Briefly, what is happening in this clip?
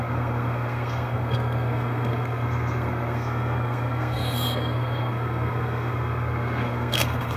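Steady low background hum.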